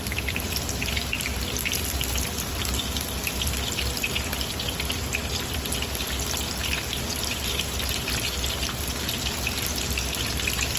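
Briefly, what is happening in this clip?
Cornstarch-coated pork pieces deep-frying in hot oil in a wok.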